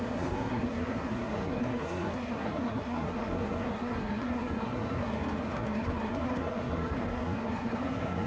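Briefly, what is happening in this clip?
Steady kitchen hum with an even mains-like drone, over a large stockpot of water at a rolling boil.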